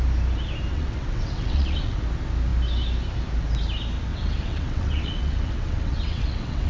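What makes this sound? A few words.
bird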